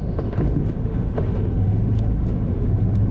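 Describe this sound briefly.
Steady low rumble of a running car heard from inside the cabin, with a few short clicks and knocks of things being handled.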